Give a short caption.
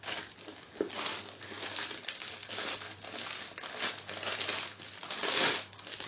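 Crinkly plastic sweet wrapper being worked open by hand, rustling in irregular bursts.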